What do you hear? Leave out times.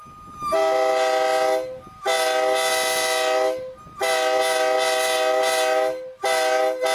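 Nathan AirChime K3LA three-chime locomotive air horn blowing its chord loudly.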